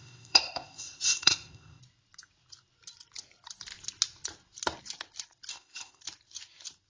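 Milk poured from a steel tumbler into a bowl of flour, then a steel spoon beating the thick wheat-flour batter in a plastic bowl, with short clicks of spoon against bowl about four to five times a second.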